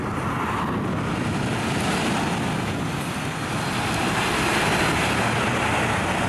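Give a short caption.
Diesel engine of a MAN fire engine running as the truck pulls out of its bay and drives off, a steady low rumble with a few brief swells of higher noise.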